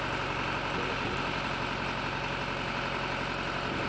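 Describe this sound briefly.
Truck-mounted concrete boom pump's diesel engine running steadily while pumping concrete up the boom.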